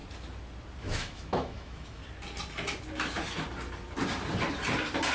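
Hair being slicked down with gel: a handful of short, irregular rustling strokes, with a cluster of them in the second half.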